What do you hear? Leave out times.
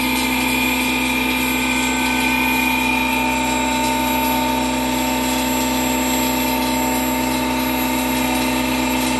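Electric woodworking power tool running steadily at full speed, one even motor note with several overtones.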